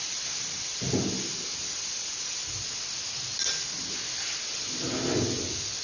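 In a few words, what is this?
spoon stirring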